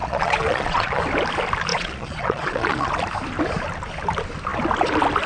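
Seawater sloshing and swishing around legs as a person wades through the shallows, in an irregular run of swishes.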